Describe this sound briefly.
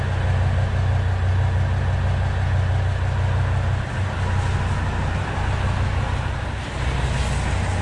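Diesel engine of a Procharter P4 charter boat running steadily, a constant low hum with a few faint clicks.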